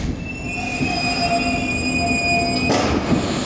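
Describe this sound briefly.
Stockholm Metro C6 subway car running on the track.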